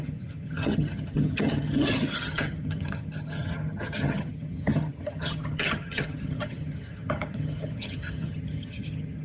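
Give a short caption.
Hands handling a plastic toy quadcopter drone.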